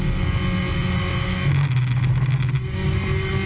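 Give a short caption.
In-car sound of a Mazda Miata race car's four-cylinder engine under hard acceleration, its pitch climbing through each gear and dropping sharply at the shifts.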